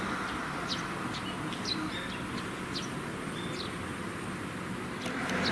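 Small birds chirping: short high calls scattered through, about one every second, over a steady low background hum.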